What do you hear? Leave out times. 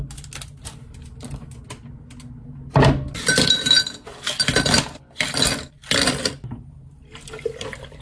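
Rustling of plastic bread bags while bread is torn apart.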